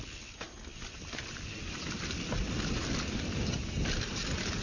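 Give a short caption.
Mountain bike ridden along a dirt forest trail.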